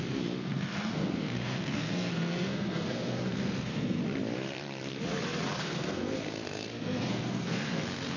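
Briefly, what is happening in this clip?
Several motocross bikes' engines running hard, their note rising and falling again and again as the riders rev, shift and throttle through the mud.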